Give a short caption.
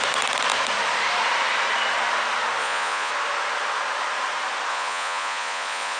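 Samoyed puppies scuffling on a hard floor, with scattered clicks and taps of claws.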